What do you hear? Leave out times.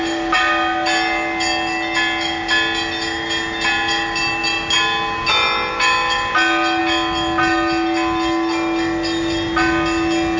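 Russian Orthodox church bells ringing a peal.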